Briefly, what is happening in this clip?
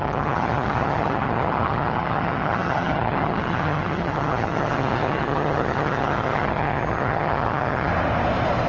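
Steady noise of dense multi-lane highway traffic passing close by: tyre roar and car engines running on without a break.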